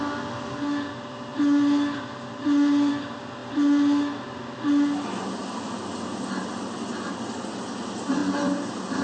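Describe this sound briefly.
Tormach 770MX CNC mill roughing an aluminum blank with a 3/8-inch end mill under flood coolant, the spindle running at a steady speed. A low cutting hum comes and goes in stretches.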